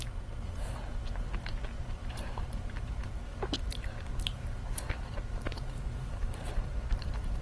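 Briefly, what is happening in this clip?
Close-miked chewing and biting of soft chocolate cake and whipped cream.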